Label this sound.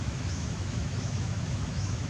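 ambient noise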